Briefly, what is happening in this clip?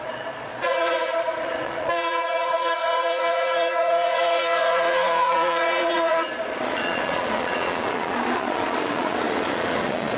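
Horn of a Norfolk Southern PR43C locomotive sounding a multi-note chord in the grade-crossing pattern: long, long, short, long, a horn that sounds like a Nathan K3LA. After the last blast the locomotives pass close by with loud engine and wheel noise and rail clatter.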